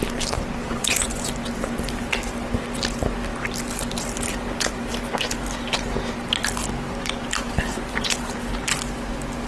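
A person chewing food right up against the microphone: wet mouth clicks and crunches come irregularly throughout, the sharpest about a second and a half and nearly two and a half seconds in. A faint steady hum runs underneath.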